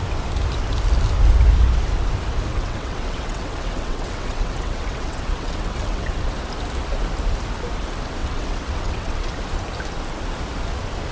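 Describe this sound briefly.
Steady rain, a continuous even hiss, with a low rumble swelling up a few times.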